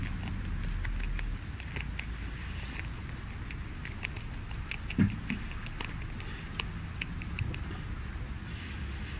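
Rabbit chewing a cabbage leaf: faint, irregular crisp crunching clicks, several a second. A brief soft low thump comes about five seconds in.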